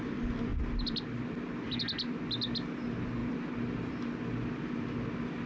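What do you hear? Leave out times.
Serama bantam chick peeping in quick groups of short, high peeps.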